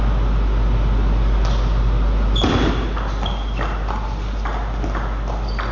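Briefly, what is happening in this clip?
Table tennis ball clicking off the bats and table in short rallies, in groups of quick clicks with pauses between points, over a steady low hum.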